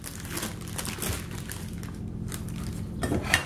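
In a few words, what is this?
paper wrapper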